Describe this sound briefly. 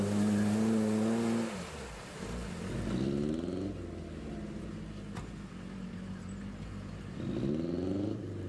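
Off-road 4x4 engines revving up and down hard as the vehicles plough through deep water and mud, with water splashing: first a Lada Niva.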